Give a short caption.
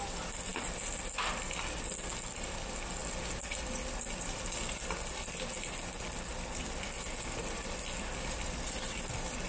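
Thick slabs of pork belly sizzling on a charcoal-heated grill plate: a steady hiss with occasional sharp pops.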